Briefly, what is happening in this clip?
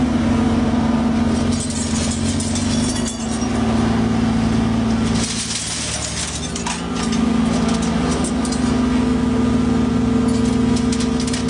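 Taurus 1100-ton hydraulic shear baler working.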